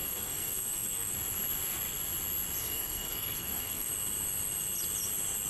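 Steady high-pitched trilling of field insects: several constant tones at once, one of which grows stronger twice for a second or so, with a few faint short chirps.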